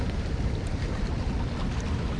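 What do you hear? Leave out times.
Steady rushing noise of wind buffeting the microphone, over the sound of the spillway's water running with its gates open.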